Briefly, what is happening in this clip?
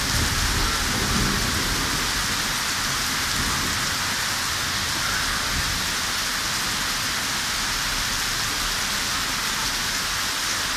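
Steady rain falling during a thunderstorm.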